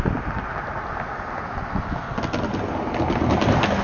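Wind rumbling on the microphone, with a quick run of sharp clicks over the last second and a half.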